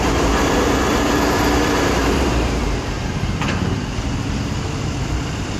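Heavy machinery running with a steady low rumble and hum, a little quieter from about three seconds in, with one sharp click just past halfway.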